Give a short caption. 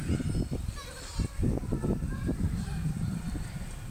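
JR Sagami Line E131-series electric train pulling out of a station.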